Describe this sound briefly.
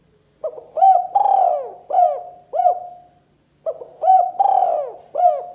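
Spotted dove cooing.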